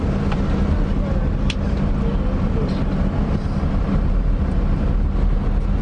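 Steady low hum of a car's engine and cabin as the car rolls slowly, heard from inside the car, with a couple of faint clicks.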